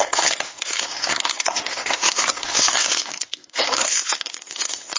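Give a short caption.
Plastic shrink-wrap being slit and torn off a hockey card box, crackling and crinkling.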